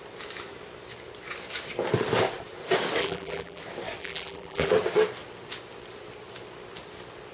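Handling noise from unpacking a car stereo kit: a cardboard box, bagged parts and cable harnesses rustling and knocking in irregular bursts, loudest in a few sharp clatters just past halfway.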